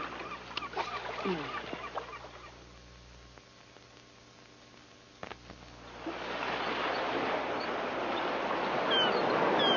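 Surf washing onto a sandy beach, coming in strongly about six seconds in after a quieter stretch. A bird gives three short, high, falling calls over the surf near the end.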